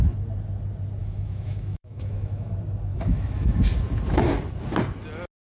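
A car door being shut: small knocks, then a heavy thud about four and a half seconds in and a second, sharper knock half a second later, over a steady low hum.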